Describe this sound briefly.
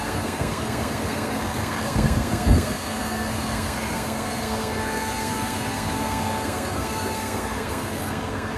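Woodmaster 4-axis, 16-spindle CNC wood milling machine running, its cutters machining turned wooden chair-leg blanks: a steady mechanical whir with a constant hum.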